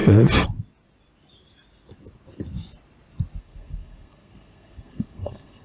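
Sparse, faint clicks of a computer mouse and keyboard keys, a few separate taps spread over several seconds.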